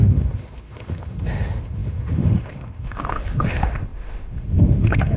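Wind rumbling on the microphone and water splashing beside a bass boat as a hooked bass is fought at the surface, in uneven surges loudest at the start and again near the end.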